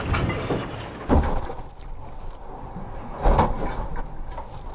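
Rough seas and spray slamming against a Leopard 45 catamaran's hull and windows in about 30 knots of wind, heard from inside the cabin: a continuous rush of wind and water with heavy thuds of waves striking, one about a second in, after which it gets louder, and another about three and a half seconds in.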